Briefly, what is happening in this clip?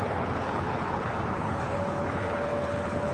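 Steady outdoor airport background noise: a continuous rumble and hum of engines and vehicles.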